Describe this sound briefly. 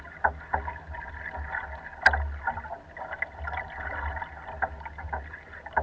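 Choppy lake water lapping and splashing against the side of a wooden rowboat under way.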